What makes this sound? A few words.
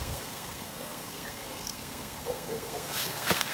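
outdoor ambience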